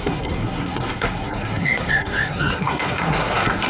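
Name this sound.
puppy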